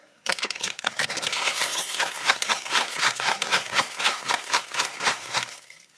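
Dry granola being poured into a ceramic bowl: a dense rattling patter of clusters hitting the bowl that starts about half a second in and lasts about five seconds.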